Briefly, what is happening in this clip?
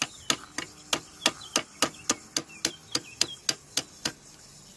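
Small gas soldering torch burning with a steady hiss while it heats a copper pipe for tin soldering.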